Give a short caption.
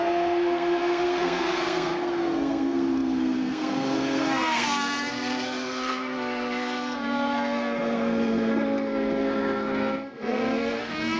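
Sport motorcycle engines passing at speed, revving hard and changing up through the gears, the pitch climbing and dropping again and again.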